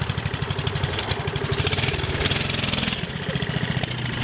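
Minibike's small engine running with a rapid, even firing beat as the bike rides off across the grass.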